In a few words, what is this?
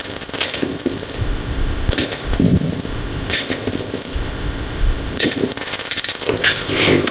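computer mouse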